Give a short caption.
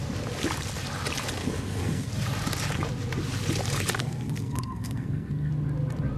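Wet sand-cement and charcoal-ash chunks squeezed and crumbled by hand, with gritty crunching and crumbs falling into the water in the tub.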